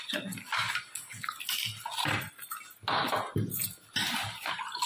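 Glasses, plates and spoons clinking and knocking in a string of short irregular clicks, with a spoon scraping through food in a plastic bowl. Near the end a drink begins pouring from a plastic jug into a glass.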